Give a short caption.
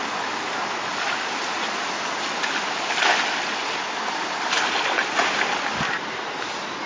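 An Asian elephant kicking and scraping wet mud with a front foot over a steady background hiss.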